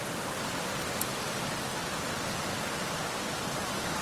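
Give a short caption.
Steady rushing of river water pouring over a dam spillway and churning through whitewater.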